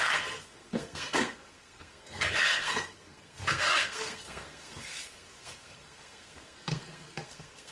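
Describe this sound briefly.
Kitchen knife slicing raw chicken breast into pieces on a wooden cutting board.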